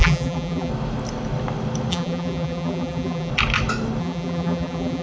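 A few sharp clicks of computer keys and mouse buttons. The first, just after the start, comes with a dull thump; faint single clicks follow around one and two seconds in, and a quick pair about three and a half seconds in.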